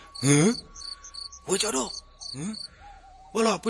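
Cricket-like insect chirping in short, high, repeated pulses, the night-time ambience under a spoken story.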